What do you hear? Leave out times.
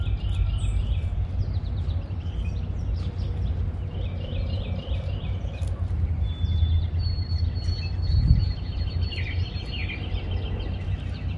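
Backyard songbirds singing and chirping in repeated rapid trills, with a couple of high, thin whistled notes, over a steady low rumble.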